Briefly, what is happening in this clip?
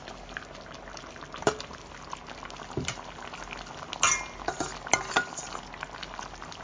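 A metal ladle clinks and scrapes against a stainless steel pot while a thick stew is stirred.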